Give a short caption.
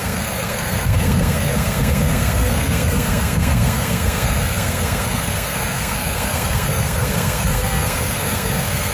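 A muddy river in flood after heavy rain, rushing over and around rocks with a steady low rumble.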